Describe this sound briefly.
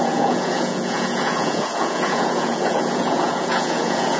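Pressure-washer wand spraying water onto a car, a steady hiss over the hum of the washer's pump.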